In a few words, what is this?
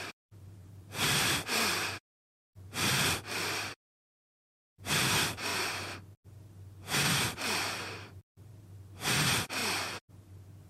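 breathing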